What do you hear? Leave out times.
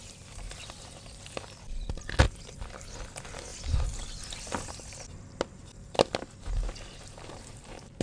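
Fresh blocks of Sports Chalk gym chalk crunched and crumbled in wet hands: a stream of sharp crackling crunches over a hissing sizzle as the chalk soaks up water.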